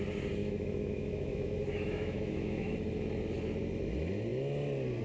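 Yamaha R6 sport bike's inline-four engine running steadily at low revs, then revving up sharply about four seconds in and settling at a higher pitch.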